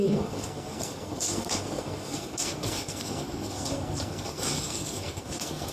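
A short vocal sound that rises then falls, right at the start, followed by faint clicks and handling noise as hands work among wet herbs in a metal bowl of water, with two sharp ticks near the end.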